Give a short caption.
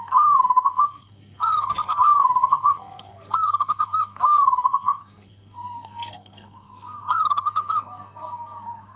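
Zebra dove (local perkutut) cooing.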